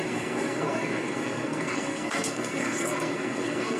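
A single sharp click or knock a little past two seconds in, over quiet room noise and faint talk.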